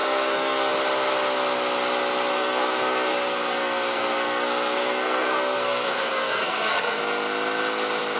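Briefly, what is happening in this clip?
Motorcycle engine running at a steady cruising speed, with road and wind noise.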